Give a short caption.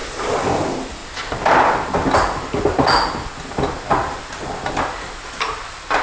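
Hammer blows on wood as the steamed oak board is secured in the wooden bending jig.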